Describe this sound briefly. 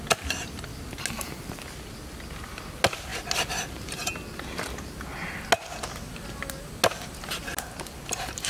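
Cleaver chopping eel on a wooden chopping board: about nine sharp knocks at irregular intervals, with scraping and rubbing of the blade and the flesh against the board between chops.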